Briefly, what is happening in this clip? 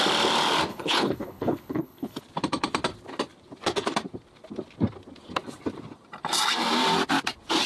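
Cordless drill-driver running in several separate bursts.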